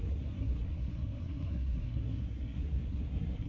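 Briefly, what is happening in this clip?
Diesel multiple unit running along the line, heard from the driver's cab: a steady low rumble of engine and wheels on rail, with no change in pace.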